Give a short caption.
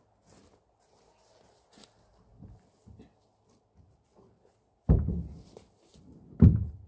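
A rowboat hull being handled and carried: scattered knocks and footsteps.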